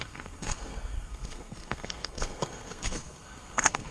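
Footsteps on a loose creek gravel bar: an irregular run of crunches and clicks, with one sharper clack near the end.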